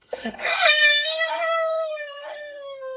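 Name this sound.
man's voice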